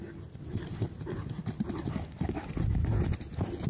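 Great Danes' paws thudding irregularly on dirt and gravel as they run about, growing louder and heavier about three seconds in.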